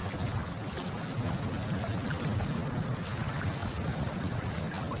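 Steady wash of choppy sea water.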